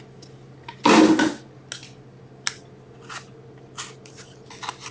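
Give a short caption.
Hands unwrapping a boxed trading-card pack.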